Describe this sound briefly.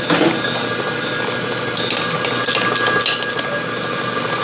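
Metal lathe running while a twist drill bores into the centre of a spinning steel bearing cap.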